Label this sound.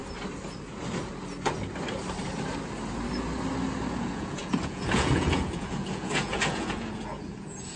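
garbage truck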